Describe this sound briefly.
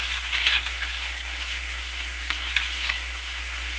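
Steady low electrical hum under a pause in conversation.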